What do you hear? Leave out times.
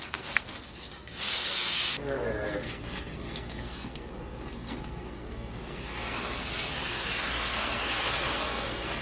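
Pencil tracing a surfboard outline along a template on a foam blank.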